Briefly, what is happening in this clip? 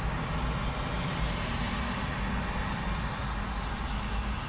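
Steady traffic close to an urban road with fairly heavy traffic.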